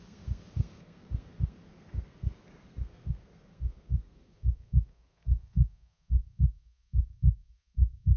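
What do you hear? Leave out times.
A heartbeat sound.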